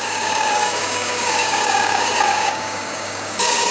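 Bandsaw running and cutting through a glued-up block of plum wood and maple: a steady machine noise with a whine near 1 kHz. It grows louder over the first second and thins briefly about three seconds in.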